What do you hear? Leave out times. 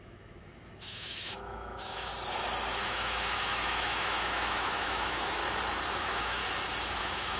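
Gravity-feed airbrush spraying pearl blue paint.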